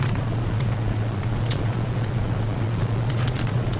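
Light, scattered crinkles and clicks of a cellophane gift bag being handled, over a steady low hum.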